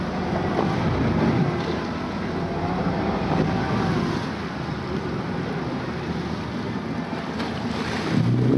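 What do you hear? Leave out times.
Boat's outboard motor running, with water washing against the hull and wind noise on the microphone.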